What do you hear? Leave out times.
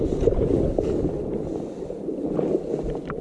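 River water rushing steadily.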